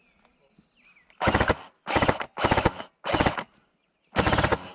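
Jing Gong G36 airsoft electric gun firing five short full-auto bursts, each about half a second long, the first four in quick succession and the last after a short pause.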